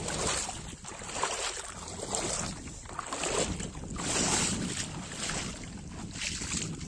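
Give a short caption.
Wind buffeting the microphone in gusts.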